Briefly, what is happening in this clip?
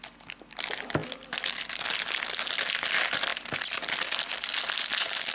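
Foil trading-card pack wrapper crinkling as it is handled and opened.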